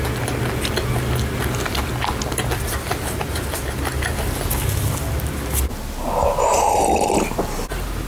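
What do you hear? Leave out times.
Close-up mouth sounds of a person biting and chewing a slice of pizza: soft, irregular chewing with small clicks.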